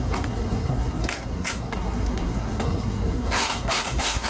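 Airsoft rifle being triggered: a few single sharp clicks, then near the end a rapid string of about six clicks, around five a second, as the gun dry-fires without shooting BBs. A steady low rumble runs underneath.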